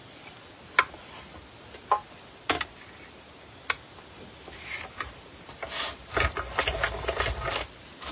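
A few light clicks and taps as the cutting plates are handled and set on the platform of a hand-cranked die-cutting machine. About two-thirds of the way in, a denser, low, continuous noise with small clicks begins as the crank is turned and the plates start to feed through the rollers.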